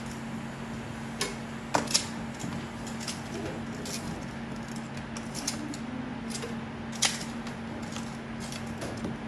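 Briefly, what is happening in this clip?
Scattered clicks and clinks of kitchen utensils and dishes being handled.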